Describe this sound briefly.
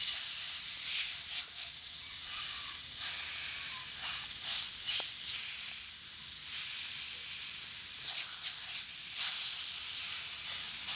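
Beef steak sizzling in a hot frying pan over a wood fire, a steady high frying hiss.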